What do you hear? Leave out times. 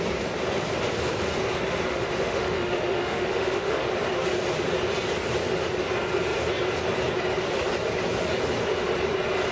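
Vintage IRT Low-V subway car running on the rails, heard from inside the car: loud, steady running noise with a constant hum and a light clatter from the wheels.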